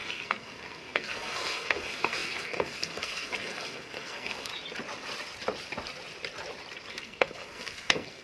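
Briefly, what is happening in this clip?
Wooden spatula stirring chicken pieces and spices through hot oil in a pot: a wet, sizzling mixing sound with frequent small knocks and scrapes of the spatula against the pot.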